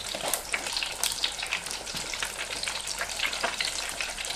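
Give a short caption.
Beef burgers deep frying in hot oil in a small electric deep fat fryer: a steady sizzle with many small, irregular pops and crackles.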